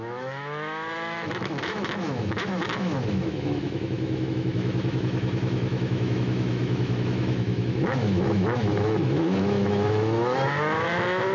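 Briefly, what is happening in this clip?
Alfa Romeo 155 V6 TI race car's V6 engine running while parked.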